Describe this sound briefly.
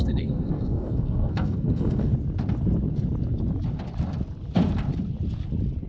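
Wind buffeting the microphone as a heavy, steady rumble on an open lake.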